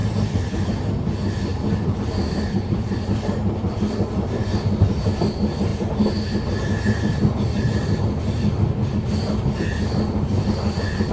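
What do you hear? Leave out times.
Indian Railways LHB passenger coaches running at speed, heard from a coach window: a steady rumble and rattle of the wheels on the rails.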